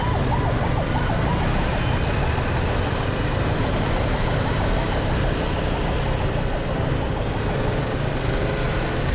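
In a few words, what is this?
siren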